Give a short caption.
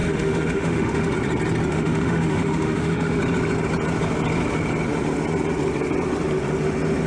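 Two-stroke outboard motor idling steadily at an even pitch, running smoothly after ten years of sitting.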